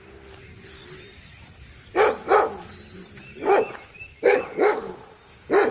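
A dog barking: seven sharp barks, mostly in quick pairs, starting about two seconds in.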